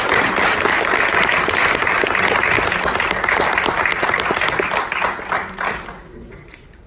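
Audience applauding: dense clapping that thins out and dies away about six seconds in.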